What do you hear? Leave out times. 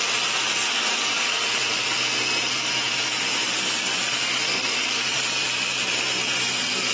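Small handheld electric polisher with a pad working a plastic headlight lens: a few knocks as it is set against the lens.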